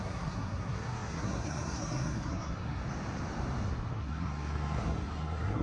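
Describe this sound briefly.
Steady road and traffic noise heard from a moving motorcycle riding behind a heavily loaded truck with trailer: a continuous low engine and road rumble with no breaks.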